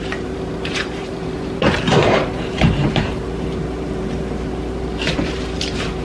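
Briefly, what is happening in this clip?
A metal spoon clinking and knocking against a pot at irregular intervals while greens and crushed tomatoes are stirred together, over a steady low hum.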